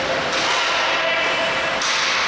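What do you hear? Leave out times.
Ice hockey practice: a steady wash of skates scraping the ice, broken by knocks and thuds of sticks and pucks.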